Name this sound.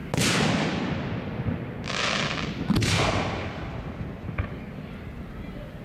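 fireworks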